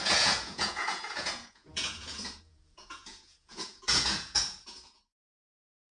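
Stainless steel pots and pans clattering and knocking together as they are lifted out of a kitchen drawer and set on the stovetop. There is a run of knocks, and they stop about five seconds in.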